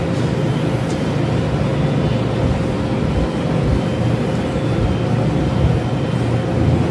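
Steady low rumble with a faint constant hum: background machinery noise of an operating room, such as ventilation or air conditioning. The syringe drawing urine from the bladder is not heard over it.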